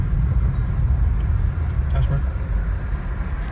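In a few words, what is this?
car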